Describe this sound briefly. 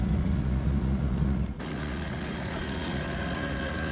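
Boat engine running steadily with a low, even hum.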